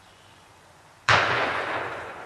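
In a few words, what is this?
shotgun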